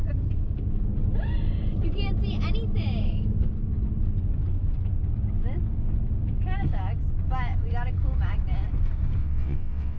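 Steady low rumble of engine and road noise heard inside the cab of a Ram ProMaster camper van under way.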